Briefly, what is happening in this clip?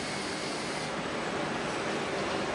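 Plastic-film shrink wrapping machine running: a steady mechanical hum.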